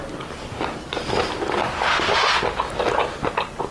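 A man chewing a mouthful of Korean-style cabbage salad with carrot: faint, crisp crunching that starts about a second in.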